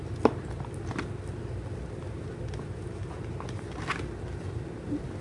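A Chihuahua taking and chewing a bite of food: a few faint, short mouth clicks and smacks, the sharpest about half a second in.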